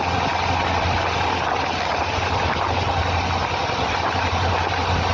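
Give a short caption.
Indian passenger train coach running at speed, heard at an open doorway: a steady rumble and rattle of the wheels on the rails.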